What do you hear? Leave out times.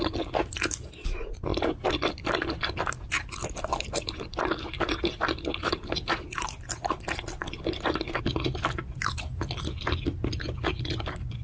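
Close-miked chewing and slurping of wide, sauce-coated glass noodles, with a dense run of wet, crunchy mouth clicks.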